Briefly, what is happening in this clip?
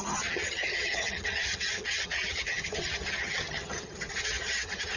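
Cloth rubbing hard on a copper bowl, polishing off its dark oxide tarnish.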